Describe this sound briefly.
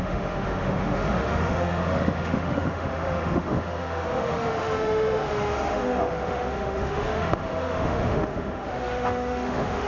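Bobcat S650 skid-steer loader's diesel engine running steadily under work.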